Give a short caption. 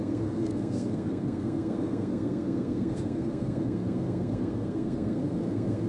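Steady drone of an Airbus A320's engines and airflow, heard inside the passenger cabin on descent.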